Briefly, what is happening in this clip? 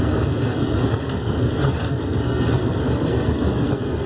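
Airliner cabin noise as the plane rolls along a wet runway: jet engines running with a steady low hum and rumble.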